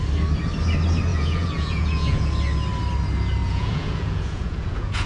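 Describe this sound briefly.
A vehicle engine running with a steady low rumble.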